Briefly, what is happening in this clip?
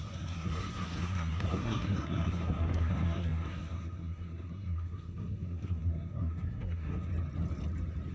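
Car running along a road, heard from inside the cabin: a steady low engine drone with tyre and road rumble.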